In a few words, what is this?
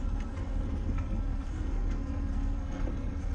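boat engine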